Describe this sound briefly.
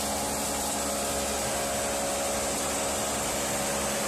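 Hammer-mill crusher grinding feed grain to powder.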